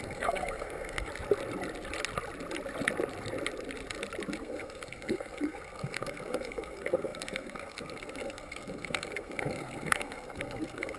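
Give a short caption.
Water gurgling and swishing as heard underwater, with many scattered sharp clicks.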